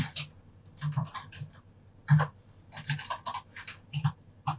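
Typing on a computer keyboard: irregular clusters of keystrokes with short pauses between.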